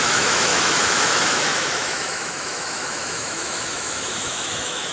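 Steady rushing noise of a flash flood: fast brown floodwater running through a street under heavy rain. It eases a little about two seconds in.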